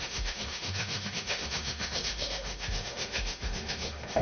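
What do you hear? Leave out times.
Peeled raw potatoes being grated on a stainless steel box grater: quick, even scraping strokes.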